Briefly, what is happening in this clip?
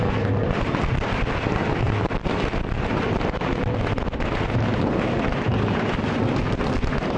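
Heavy wind buffeting a phone's microphone: a loud, steady, rough rumble and hiss that covers everything else.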